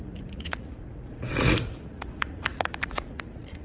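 Small cast amulets being handled: a short rustle about one and a half seconds in, then a quick run of sharp clicks of hard pieces knocking together.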